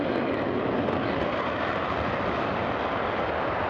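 F-15E Strike Eagle's twin Pratt & Whitney F100 jet engines at full takeoff power, a steady loud roar as the afterburners light and the jet starts its takeoff roll.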